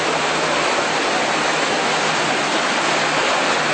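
Steady loud rush of water as a dump truck drives through street floodwater, with a low steady hum of its engine underneath.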